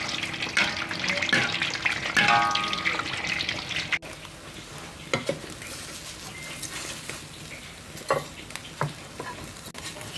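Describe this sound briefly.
Pork frying in hot oil for crispy pork, sizzling with crackles and pops in three stretches, with quieter gaps between them broken by a few sharp clicks.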